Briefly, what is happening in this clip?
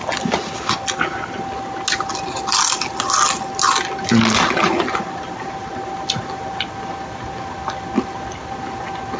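A crunchy snack being bitten and chewed.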